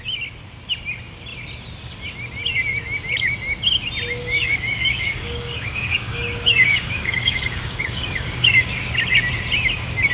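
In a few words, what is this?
birds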